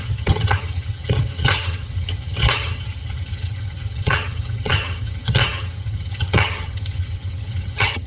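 Knife chopping an onion on a bamboo cutting board: about ten sharp knocks at an uneven pace, with a pause around the middle. Peppers and onions sizzle faintly in a frying pan underneath.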